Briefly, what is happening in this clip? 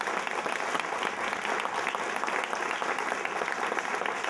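A single sharp sound rings briefly and dies away.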